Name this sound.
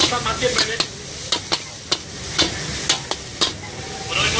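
wok stir-frying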